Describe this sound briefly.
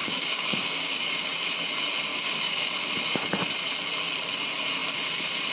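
Water spraying steadily onto a gas grill and pouring off it in a steady hiss.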